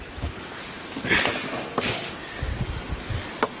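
Camera handling noise with a few brief scuffs and clicks over a low rumble, like a person shifting their footing on dirt.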